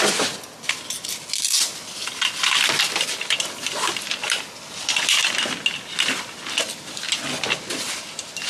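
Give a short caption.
Gear being handled.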